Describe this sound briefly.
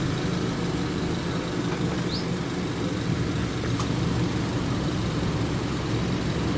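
A steady low engine hum, typical of a vehicle idling or running at a level crossing while the barriers are down.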